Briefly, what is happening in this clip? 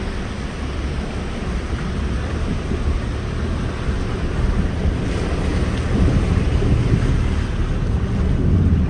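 A car driving slowly along a rough, muddy dirt track, heard from inside the cabin: a steady low rumble of engine, tyres and jolting bodywork, with some wind noise on the microphone.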